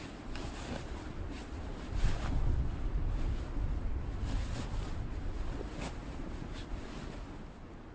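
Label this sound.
wind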